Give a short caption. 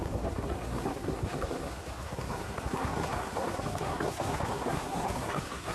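Speedboat under way: a steady low engine drone under the rush of water past the hull and wind noise.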